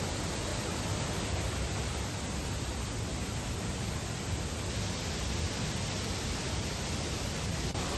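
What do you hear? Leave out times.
Wide waterfall in full flow: a loud, steady rush of falling water, shifting slightly in tone several times.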